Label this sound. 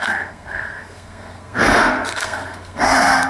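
footsteps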